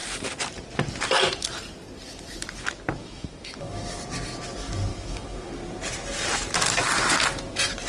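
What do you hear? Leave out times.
Handling noise from an old, dirt-caked plastic rotary dial telephone: scattered rubbing, scraping and light knocks as it is turned over and set down.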